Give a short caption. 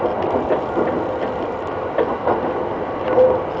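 E217 series electric train running, heard from the driver's cab: wheels clicking over rail joints, with a steady whine.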